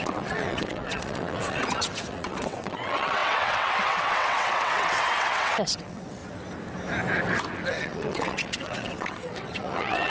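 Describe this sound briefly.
Tennis rally on an indoor court: the sharp pops of the ball off the rackets and the court.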